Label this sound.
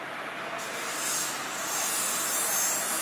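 fish knife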